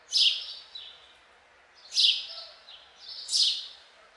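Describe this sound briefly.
House sparrow chirping.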